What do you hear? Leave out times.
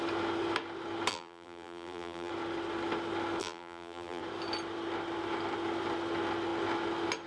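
Blacksmith's hand hammer striking red-hot wrought iron on an anvil.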